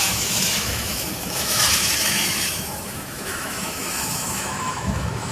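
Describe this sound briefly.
Rain falling with a steady hiss.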